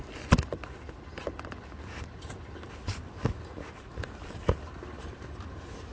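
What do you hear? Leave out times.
Light rain: scattered, irregular raindrop taps over a faint steady hiss.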